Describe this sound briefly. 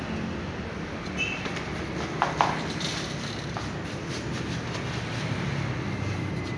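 Ginger-and-white kitten meowing.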